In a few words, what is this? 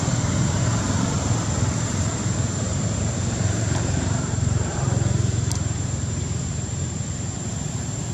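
vehicle engine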